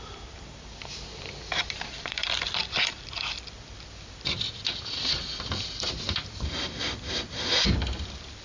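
Rubbing and scraping with sharp clicks, in two bursts, ending in a dull thump about seven and a half seconds in.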